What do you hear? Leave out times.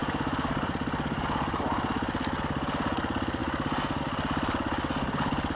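KTM EXC-F 350 four-stroke single-cylinder enduro engine running steadily under load over a rocky trail climb, heard close from an onboard camera.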